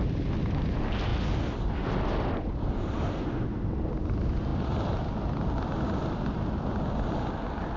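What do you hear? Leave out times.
Wind rushing and buffeting over a helmet-mounted camera microphone during a parachute descent under an open canopy.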